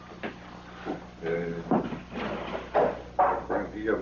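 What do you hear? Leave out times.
Scattered knocks and clatter, as of parts being handled, over a steady low hum.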